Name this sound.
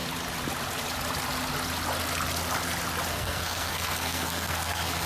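stream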